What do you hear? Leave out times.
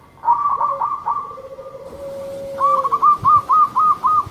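Zebra dove (perkutut) cooing.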